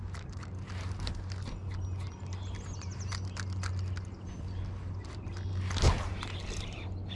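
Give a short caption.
Spinning rod and reel being handled during casting and retrieving.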